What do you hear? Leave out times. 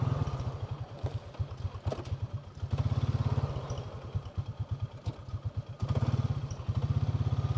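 Honda Foreman Rubicon 500 four-wheeler's single-cylinder engine running at low speed while being worked on and off the throttle.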